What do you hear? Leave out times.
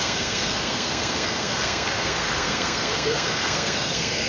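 Rhine Falls, a large river waterfall, rushing as a steady, even noise of falling and churning water.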